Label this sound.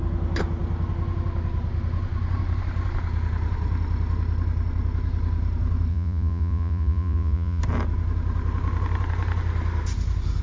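UTV sprayer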